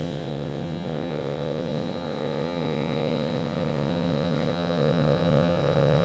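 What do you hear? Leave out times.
Ross HSM-400DL inline high shear mixer's 1 HP electric motor running on a variable frequency drive.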